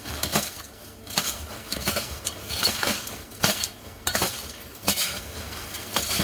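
Salted and caramel popcorn rustling and clattering as it is tossed and mixed by hand, in irregular bursts about every half second to a second.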